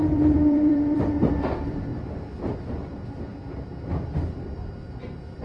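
Meitetsu electric train heard from inside the car as it slows, coming in to stop: a slightly falling motor whine fades out about two seconds in, then the wheels click over rail joints at uneven spacing as the running noise dies down.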